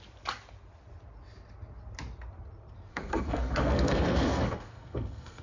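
Wooden sliding front door being slid open along its track, one loud scraping slide lasting about a second and a half, starting about three seconds in. A few light clicks and knocks come before it.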